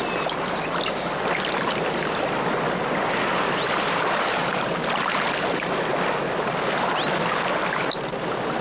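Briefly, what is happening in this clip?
Steady rush of running water, with a few faint high chirps and small clicks over it.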